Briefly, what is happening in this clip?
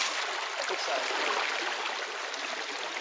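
Shallow creek water sloshing and splashing as people wade and wrestle a snapping turtle out from under a root-tangled bank, over the steady rush of the stream. Several louder surges of splashing come and go.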